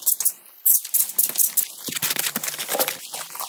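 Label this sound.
power tool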